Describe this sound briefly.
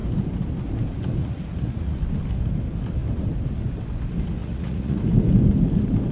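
Steady rain falling.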